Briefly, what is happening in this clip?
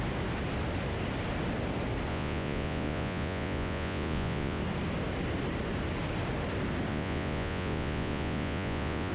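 Cirrus SR22 light aircraft in cruise, heard from a camera mounted outside the airframe: a steady, loud rush of airflow over the microphone, mixed with the drone of the engine and propeller.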